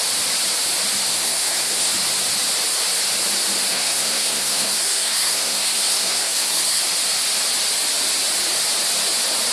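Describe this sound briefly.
WashTec rollover car-wash machine spraying water over a car while its rotating brushes scrub the body: a loud, steady rushing hiss of water spray.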